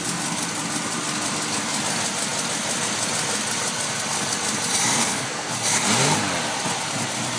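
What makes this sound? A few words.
car engine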